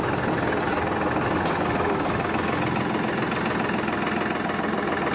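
Farm tractor's diesel engine running steadily under the driver's seat, a fast, even knock of its firing with no change in speed.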